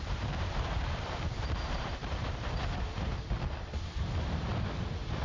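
Strong wind gusting over the microphone, a rough, uneven low rumble of buffeting under a broad rushing hiss.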